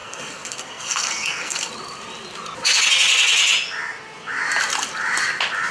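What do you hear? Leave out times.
Rufous treepies calling at a water bowl: runs of short, harsh repeated calls and a few thin whistles.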